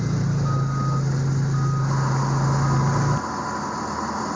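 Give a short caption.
A vehicle's engine running steadily, heard from inside the cab as a loud low drone.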